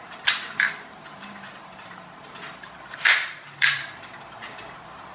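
Mattel Disney/Pixar Spare O Mint toy car launcher's plastic double-release ratchet snapping: two sharp clicks about half a second in, then two louder ones a little past the middle, the first of these the loudest, as its lever is worked through the two release stages.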